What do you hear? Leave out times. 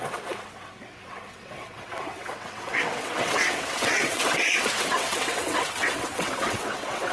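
Ducks quacking while a dog splashes through shallow pond water.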